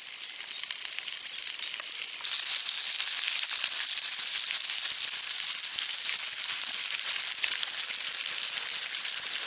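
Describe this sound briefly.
Sausage and egg frying in a small non-stick pan over a twig fire, a steady high sizzle.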